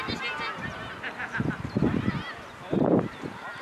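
Distant high-pitched shouts and calls of young football players across the pitch, with one louder shout about three seconds in.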